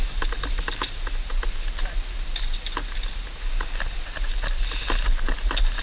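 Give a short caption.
Irregular clicks and light crunches of trekking-pole tips and boots striking and shifting loose scree and rock on a steep descent.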